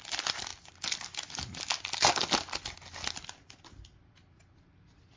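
A foil Topps Chrome trading-card pack wrapper being torn open and crinkled by hand, a dense crackle that stops about three seconds in.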